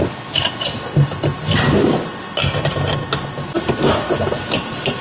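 Irregular metallic clicks, knocks and rattling as a pinion gear and its tapered roller bearing are fitted into a cast-iron differential third-member housing.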